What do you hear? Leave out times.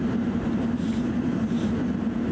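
Steady cabin noise inside an Airbus A380-842 on approach: a constant low hum from its four Rolls-Royce Trent 970 engines, with the rush of air over the airframe.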